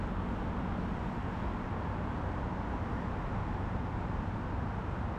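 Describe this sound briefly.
Steady road traffic noise: a continuous rumble of passing cars.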